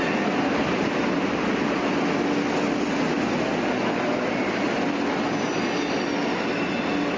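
Metro train running through an underground station: a steady, even rolling noise with a low hum, and a faint high wheel squeal partway through.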